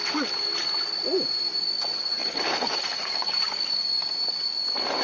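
Hands splashing and sloshing in shallow floodwater while groping for fish, with louder splashes about two and a half and five seconds in. A thin, steady high-pitched tone runs underneath, and a few short gliding calls sound in the first second and a half.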